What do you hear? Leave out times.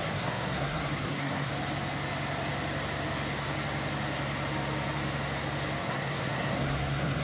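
Homemade band sawmill running steadily while its blade cuts a large slab of suar wood, a continuous motor drone under the rasp of the saw.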